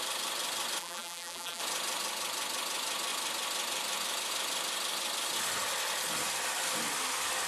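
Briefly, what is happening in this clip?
Newly installed replacement engine of a Mitsubishi Chariot running steadily at idle.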